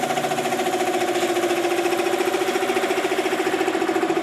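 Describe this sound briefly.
Air compressor running steadily.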